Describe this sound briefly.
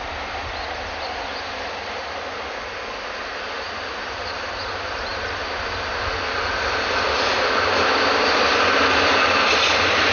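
DD51 twin-engine diesel-hydraulic locomotive hauling 12-series passenger coaches out of a tunnel and toward the listener.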